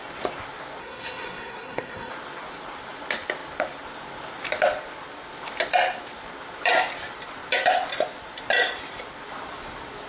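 A metal spoon clinks against a glass measuring cup and a glass mixing bowl while shredded cheese is scraped out of the cup. There are about ten short, irregularly spaced taps, some with a brief glassy ring.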